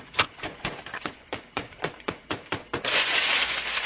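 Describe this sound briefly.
Food being beaten and smashed on a table.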